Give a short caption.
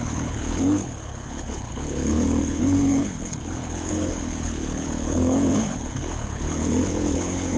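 Dirt bike engine running while being ridden, its pitch rising and falling over and over as the throttle is opened and rolled off.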